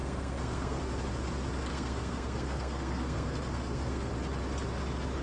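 Rice combine harvester running steadily while it reaps paddy, its engine and machinery making a loud drone with a strong, unchanging low hum, heard close up from the driver's seat.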